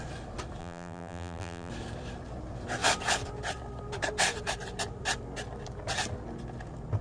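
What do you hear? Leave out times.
Metal ladle scraping and clinking against the side of a stainless steel pot while stirring boiling chilli sauce.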